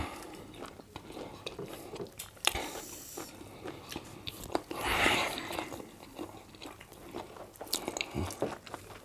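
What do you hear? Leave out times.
Close-miked eating sounds: chewing, lip smacks and many small wet clicks as soft fufu with vegetable soup and meat is eaten by hand.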